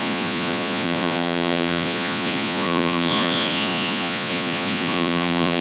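Steady outdoor background hiss, even and unbroken, with a few faint high chirps about two and a half seconds in.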